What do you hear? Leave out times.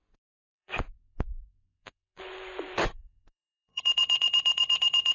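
Motorola Minitor fire pager sounding its alert: a few short bursts of radio static, some carrying a low steady tone.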